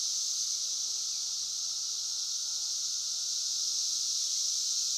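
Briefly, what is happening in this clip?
Chorus of Brood X periodical cicadas, a steady, high-pitched droning buzz that goes on without a break.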